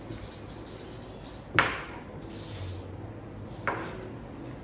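Kitchen knife slicing through a block of glycerin soap base and striking the cutting board: two sharp taps about two seconds apart.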